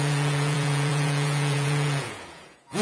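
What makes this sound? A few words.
propeller motor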